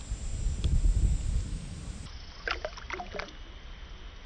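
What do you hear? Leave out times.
Gentle water sloshing and dripping as a hand lowers a small largemouth bass back into shallow water, over low rumbling noise on the microphone.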